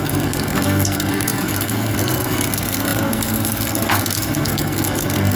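Eggplant slices sizzling steadily in hot oil in a nonstick frying pan, with crackles throughout. In the second half there are a few sharp clicks from metal tongs moving the slices.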